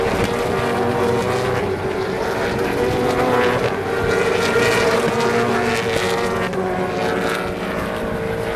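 A pack of V8 Supercars running past together, their V8 engines blending into a steady mix of several engine notes.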